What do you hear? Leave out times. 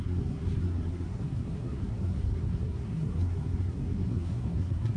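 Steady low rumble of background room noise, with no distinct event standing out.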